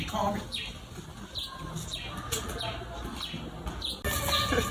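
Small birds chirping: short, quick downward-sweeping chirps repeated all through, with faint voices in the background.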